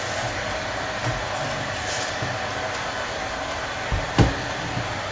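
Thin plastic sheeting rustling lightly as it is smoothed by hand over dough on a baking tray, over a steady hiss, with one soft knock about four seconds in.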